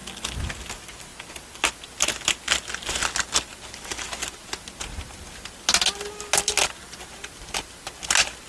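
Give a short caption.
Plastic packaging wrap crinkling and rustling in scattered short bursts as it is unwrapped by hand.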